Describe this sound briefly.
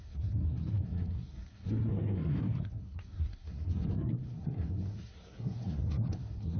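Played-back recording presented as audio of a fatal bear attack.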